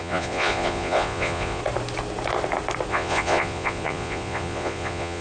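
Light, irregular clicks and taps from small plastic toys being handled, about a dozen over a few seconds, with a steady low hum underneath.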